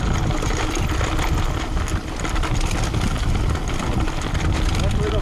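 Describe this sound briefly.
Mountain bike rolling fast downhill over a forest gravel road and dirt trail: wind rushing over the microphone, with tyre rumble and the rattle of the bike over bumps throughout.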